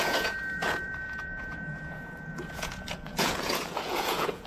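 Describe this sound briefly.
Scattered knocks and rattles of freshly cut vinyl siding pieces being handled.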